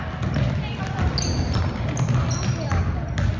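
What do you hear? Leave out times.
Indoor basketball game in a gymnasium: a ball bouncing on the hardwood floor, sneakers squeaking, and spectators and players shouting in the echoing hall.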